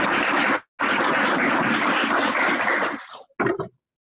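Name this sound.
audience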